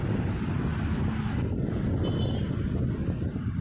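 Steady low rumble of heavy city traffic, with wind buffeting the microphone.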